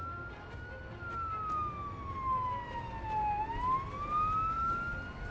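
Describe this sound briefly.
A siren wailing.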